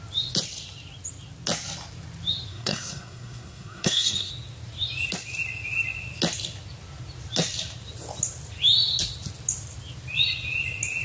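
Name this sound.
hammer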